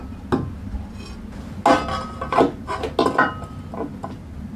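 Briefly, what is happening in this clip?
Sheet-steel housing and metal fittings clinking, knocking and scraping as they are handled and screwed together with hand tools.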